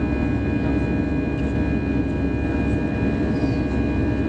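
Airbus A320's CFM56 turbofan engines running steadily at climb power, heard inside the passenger cabin: an even, unbroken noise with a low drone and a few faint steady high tones over it.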